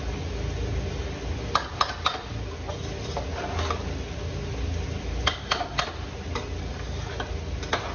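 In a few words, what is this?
spoon and pot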